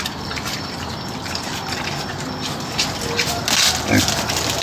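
Pen of wild boar and crossbred pigs grunting, with three short louder calls close together about four seconds in.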